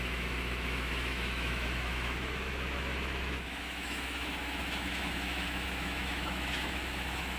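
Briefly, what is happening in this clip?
Hitachi Zaxis 110 excavator's diesel engine running with a steady low drone.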